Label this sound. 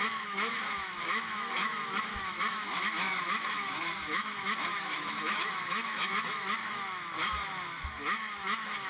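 motocross bikes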